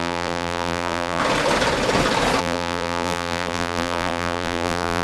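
Mitsubishi Fuso dump truck's diesel engine running steadily up close, with scrapes and clinks of shovels working gravel and asphalt over it.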